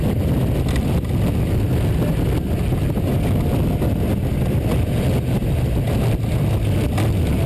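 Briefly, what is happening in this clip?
Honda GoldWing 1500's flat-six engine running at road speed.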